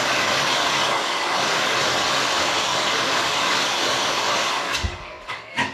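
Handheld hair dryer blowing steadily on hair, switched off about five seconds in, followed by a few short knocks.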